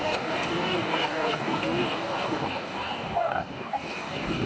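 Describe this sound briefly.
Northern elephant seal rookery by the surf: honking, squawking calls over the steady wash of waves.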